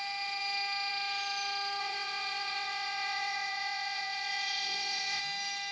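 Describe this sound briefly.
CNC glass milling machine's spindle running while its tool cuts the glass under water coolant: a loud, steady whine made of several high tones, with a light hiss beneath.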